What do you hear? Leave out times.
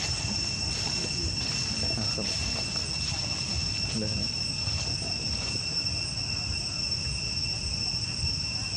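Steady, high-pitched insect chorus: one unbroken shrill tone with a fainter overtone above it.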